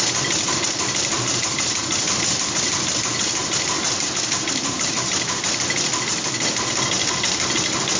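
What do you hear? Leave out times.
Hundreds of small lighter valve parts rattling as they are shaken across the perforated plates of a vibrating arranging feeder, a dense, steady clatter.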